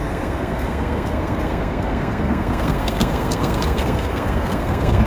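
Outdoor city street noise: a steady low rumble of traffic, with a few faint ticks around the middle.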